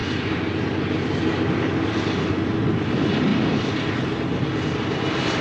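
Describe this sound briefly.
Diesel locomotives of a long BNSF intermodal stack train, their engines droning steadily as they work round a tight curve.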